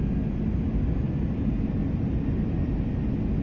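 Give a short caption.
Cabin noise of an Airbus A320-family airliner descending on approach, heard from a window seat: jet engines and rushing air as a low, even rumble that holds steady throughout.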